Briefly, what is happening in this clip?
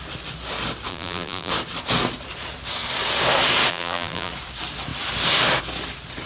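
Foam-soaked bath sponge squeezed and kneaded by hand in a sink of sudsy water: irregular wet squishes with a crackling hiss of bursting foam.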